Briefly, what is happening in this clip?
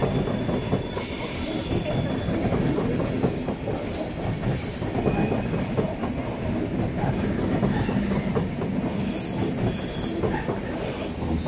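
A train passing beneath and running out over the station's points, with steel wheels squealing high-pitched on the curved track and rattling over the switch joints.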